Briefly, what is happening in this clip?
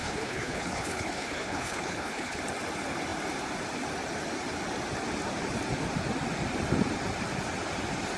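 Steady wash of surf breaking on a beach.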